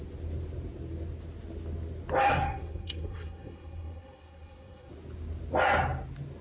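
A dog barking twice, about three and a half seconds apart, over a low steady hum.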